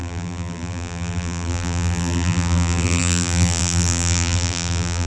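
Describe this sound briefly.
A motor vehicle passing on a nearby road.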